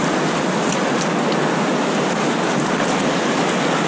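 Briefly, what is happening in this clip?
Steady rush of flowing river water, even and unbroken, with a few faint clicks.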